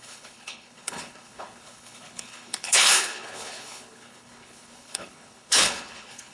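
A round metal cake pan set onto a wire oven rack with a loud scrape about three seconds in, then the wall oven's door shut with a sharp thump about five and a half seconds in.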